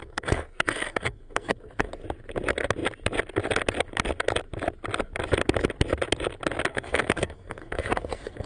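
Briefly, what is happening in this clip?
Handling noise on a hand-held GoPro housing aboard a motorboat: rapid knocks, rubs and scrapes over a steady low rumble from the moving boat.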